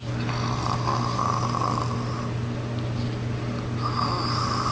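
A person's voice imitating snoring: two long snores, one about a second in and another about four seconds in, over a steady low hum. A sharp click sounds right at the start.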